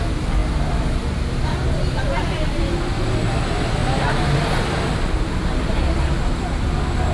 國立台灣大學公共衛生學院, Taipei City - In the Plaza
In the Plaza, Under the tree, Group of elderly people and their care workers, Traffic Sound, Bird calls
Zhongzheng District, Taipei City, Taiwan, 5 July